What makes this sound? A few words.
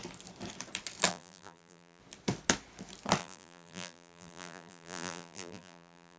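packing tape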